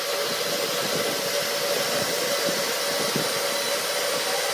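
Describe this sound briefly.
A steady blower or fan running: an even whooshing noise with one constant hum.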